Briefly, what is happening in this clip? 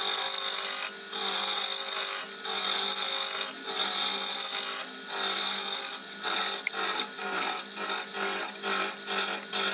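A turning tool cutting a wet cypress blank spinning on a wood lathe: a loud shearing noise in many short passes with brief breaks as the tool comes off the wood, over the steady hum of the lathe.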